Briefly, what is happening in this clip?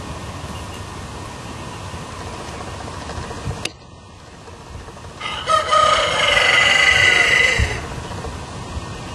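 Drawn-out pitched animal calls in two bouts.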